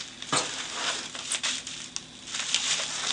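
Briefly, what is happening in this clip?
Bubble wrap and packing material crinkling and rustling as wrapped packages are handled inside a cardboard box, with irregular rustles and a few louder crackles.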